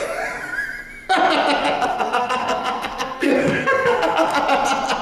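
A man laughing heartily in rapid, repeated bursts, breaking out about a second in, after a faint, high wavering sound.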